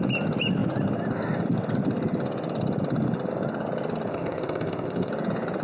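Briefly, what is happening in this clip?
Outdoor ambience.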